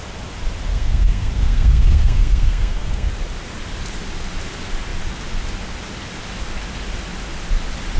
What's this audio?
Soundscapes > Urban
Typhoon Ragasa No.10 in Hong Kong
Recorded under Hong Kong Tropical cyclone warning signal No.10 at 24th Sep, 2025.